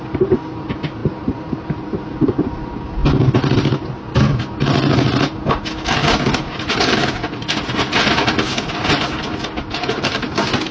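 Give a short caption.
Brown kraft paper crinkling and rustling as it is folded and crumpled around a heap of food.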